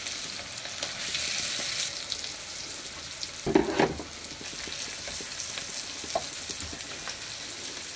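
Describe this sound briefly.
Sautéed vegetables being spooned into a frying pan of hot sausage oil.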